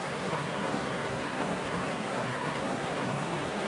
La Côte-de-Gaspé Regional County Municipality, QC, Canada - Steam with bubble at the Forillon park
Steam with bubble at the Forillon park
REC: Zoom H4N